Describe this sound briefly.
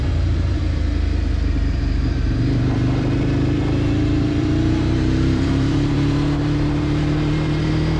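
Ducati Scrambler Desert Sled's air-cooled L-twin engine under way, its pitch climbing and easing several times as the motorcycle accelerates through the gears and rolls off the throttle.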